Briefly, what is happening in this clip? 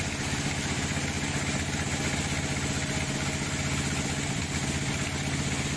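Band sawmill running steadily with its blade cutting lengthwise through a large hardwood log: a constant engine-like drone under the hiss of the cut.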